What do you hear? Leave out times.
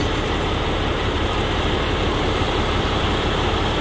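Heavy rotator wrecker's diesel engine running steadily while its winch lines pull a rolled-over loaded dump truck upright.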